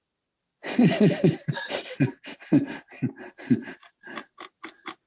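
A person laughing over a video call. A burst of hearty laughter begins about half a second in and trails off into short, evenly spaced breathy laughs, about three a second.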